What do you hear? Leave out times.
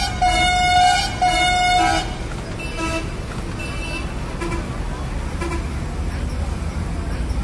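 Vehicle horn honking.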